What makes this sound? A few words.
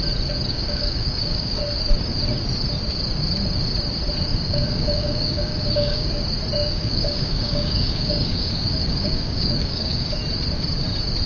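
insects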